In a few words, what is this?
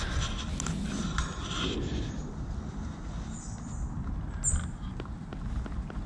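handling noise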